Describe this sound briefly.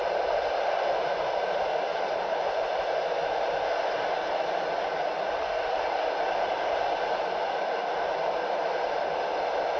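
Steady rushing noise of a moving passenger train heard at an open carriage window: wheels running on the rails and air rushing past, with the wind noise cut down by processing so that an even hiss remains.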